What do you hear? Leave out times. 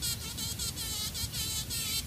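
Honey bee buzzing faintly and continuously, its pitch wavering up and down as it struggles while caught in a spider's web.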